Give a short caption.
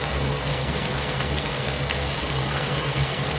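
Chicken and dry-roasted masala frying in oil in a kadai: a steady sizzle over a low, even hum.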